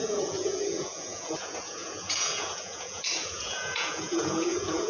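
Steel ladle knocking against a steel cooking pot of curry: three metallic clanks in the second half, each with a short ring.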